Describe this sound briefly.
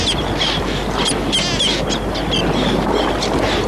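Birds calling: many short, high chirps through a steady background hiss.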